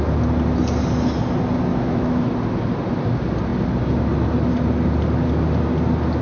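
Steady road and engine noise heard inside a moving car's cabin, with a constant low hum.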